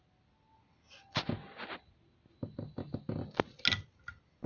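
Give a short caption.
Hands taking the ornaments off a small metal Laddu Gopal idol: small knocks and clicks of jewellery and the idol's flute being handled, coming in three short clusters.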